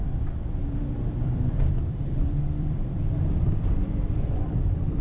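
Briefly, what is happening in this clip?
Volvo B8RLE bus's rear-mounted six-cylinder diesel and ZF EcoLife automatic gearbox running under way, heard from the driver's cab as a steady low drone with a hum that shifts in pitch.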